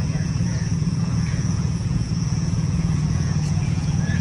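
Outdoor ambience: a steady high-pitched insect drone, like crickets, over a constant low rumble, with no distinct events.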